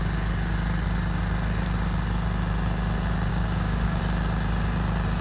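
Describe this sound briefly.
Garden pulling-tractor engine running.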